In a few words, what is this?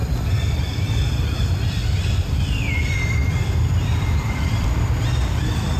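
animal calls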